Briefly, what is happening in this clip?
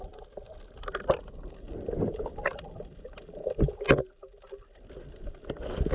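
Underwater sound picked up by a submerged camera beside a fishing net: muffled water movement with scattered sharp clicks and knocks.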